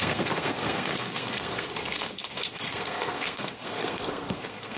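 A yeast packet being torn open and shaken out over a stainless steel mixing bowl: faint crinkling with scattered small ticks.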